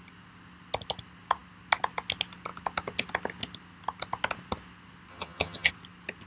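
Computer keyboard typing: a fast run of keystrokes starting about half a second in, thinning out to a few separate key presses in the second half.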